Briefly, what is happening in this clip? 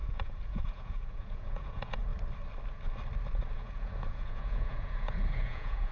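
Wind buffeting the microphone of a handlebar-mounted camera on a moving road bike, a low rumble that grows louder as the bike picks up speed after pulling away. Scattered sharp clicks and knocks, likely from the bike rattling over the road surface.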